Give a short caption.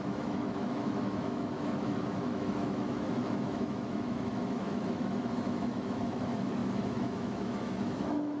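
Fiber-opening and pillow-filling machinery running at a steady pace: an electric motor's constant hum over a dense whirring rush of air and fiber.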